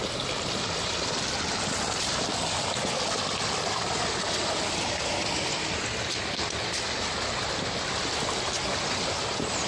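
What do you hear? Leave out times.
Muddy storm runoff from heavy rain running steadily down an eroded dirt gully, with a few faint clicks.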